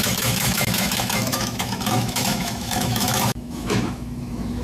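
Wire balloon whisk beating an egg mixture in a ceramic bowl, its wires clicking rapidly against the bowl several times a second. The clicking stops abruptly about three and a half seconds in.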